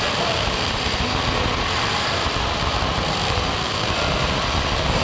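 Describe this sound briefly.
MIG welding arc on 1.0 mm wire at 18.5 volts and wire speed 155, crackling steadily without a break while a vertical weld is run.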